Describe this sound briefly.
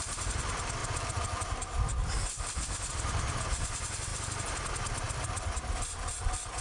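Homemade steam engine of a steam motorcycle.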